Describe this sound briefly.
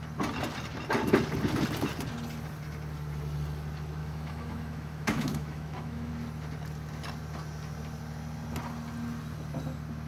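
Forwarder's diesel engine running steadily while its hydraulic crane swings and works the grapple, with a handful of sharp knocks and thuds of logs and grapple.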